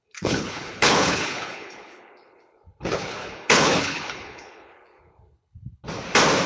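Three loud 9 mm Glock 17 pistol shots about two and a half seconds apart, each ringing out with a long echoing decay. A fainter shot comes about half a second before each one.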